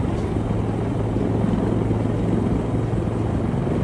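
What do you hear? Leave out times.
Rescue helicopter hovering: steady rotor and engine noise with a constant low hum underneath.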